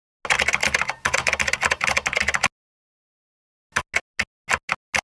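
Computer keyboard keystrokes: a fast, dense run of typing for about two seconds, a pause, then eight separate keystrokes about a second in from the last third, one for each letter of a title being typed out.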